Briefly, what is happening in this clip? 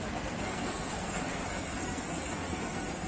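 Ford tractor driving a J.S. multicrop thresher that is threshing urad (black gram) plants. The tractor engine, thresher drum and blower make a loud, steady machine drone with a high hiss.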